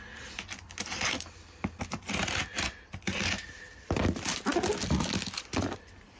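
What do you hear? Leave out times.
Scissors cutting through packing tape on a cardboard box: irregular snips, scrapes and knocks against the cardboard.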